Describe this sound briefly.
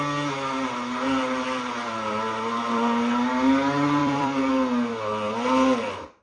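Homemade drill built from an RS-775 DC motor with a small drill chuck, whining as its bit drills into a piece of plywood. Its pitch sags and recovers as the bit bites into the wood under load.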